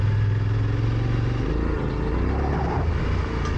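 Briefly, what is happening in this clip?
Yamaha Ténéré 700 parallel-twin motorcycle engine running under way, its pitch rising and falling with the throttle.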